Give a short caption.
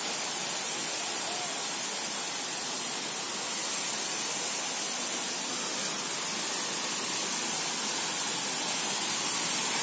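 Monsoon-swollen stream rushing and cascading over rock steps below a waterfall.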